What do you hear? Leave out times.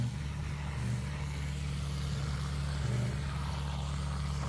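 Ditch Witch vacuum excavator running steadily: a constant low engine and vacuum drone under the hiss of the high-pressure water lance cutting soil while the suction tube pulls out the slurry.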